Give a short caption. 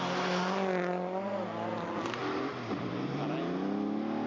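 Rally car engines being driven hard on an ice track, revving high, climbing through the gears and dropping on each lift, again and again as the cars slide through the corners.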